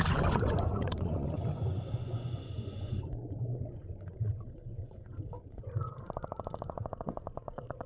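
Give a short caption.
Scuba diver breathing through a regulator underwater.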